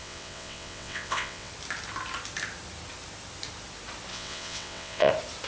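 Plastic jugs of soap batter being handled: a few light clicks and taps, then one sharp knock about four and a half seconds in.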